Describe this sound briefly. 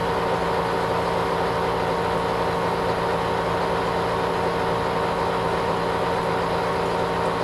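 Metal lathe running steadily at 300 rpm with an even gear hum holding several constant tones, while a parting blade slowly feeds into a 12 mm bar.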